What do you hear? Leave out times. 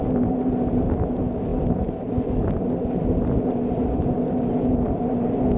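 Cyclocross bike tyres rolling on asphalt: a steady road rumble with a low hum, picked up through a camera mounted on the bike's fork and chain stay.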